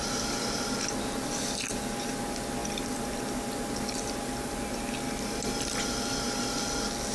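A person chewing a mouthful of donut close to the microphone, with scattered soft mouth clicks, over a steady room hum with a constant thin electrical tone.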